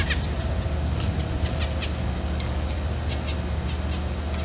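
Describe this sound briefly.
Small wild birds calling at backyard feeders.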